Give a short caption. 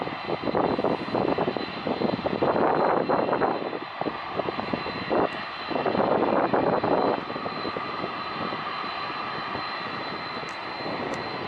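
Boeing 747's jet engines running steadily at taxi power, a constant high whine over a broad roar.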